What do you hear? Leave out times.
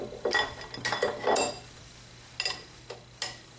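Metal clinks and knocks as a steel vise jaw is set onto the mounting block of a Winn Speed Lock 6-inch milling vise.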